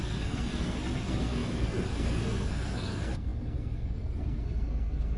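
Steady vehicle rumble with no speech. About three seconds in, the sound turns duller and low: the muffled engine and road rumble heard inside a Toyota SUV's cabin.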